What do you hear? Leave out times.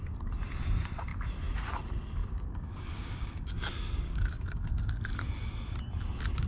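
Wind rumbling on the microphone, with scattered light clicks and scrapes of pliers working a hook out of a small jack's mouth.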